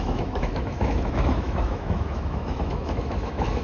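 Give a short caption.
Hiroshima Electric Railway low-floor articulated tram passing close by through a street-track curve, its wheels clattering over the rails with many quick clacks.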